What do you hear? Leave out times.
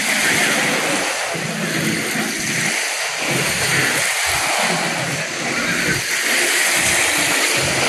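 Outdoor lakeshore ambience: gusts of wind rumbling on the microphone over small waves lapping, with faint voices of people.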